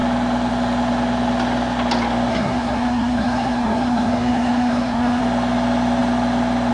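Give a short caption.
Hitachi Zaxis 35U-5N mini excavator's diesel engine running steadily at a constant pitch while the boom and arm are worked.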